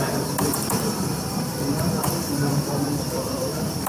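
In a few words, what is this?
keyboard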